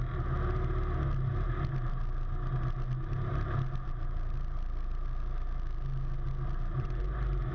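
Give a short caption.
A vehicle engine running steadily at low speed, with a constant low rumble and an even hum.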